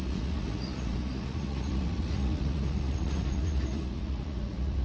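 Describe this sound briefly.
Steady low rumble of a road vehicle driving along a village road, with a faint whine that slowly falls in pitch and a few sharp knocks.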